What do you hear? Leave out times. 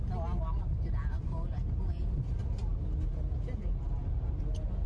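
Steady low rumble of a vehicle driving, heard from inside the cabin: engine and road noise.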